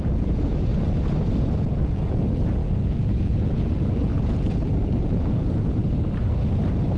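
Steady, loud wind rumble on the microphone from riding a Yamaha sport motorcycle, with the bike's engine running underneath.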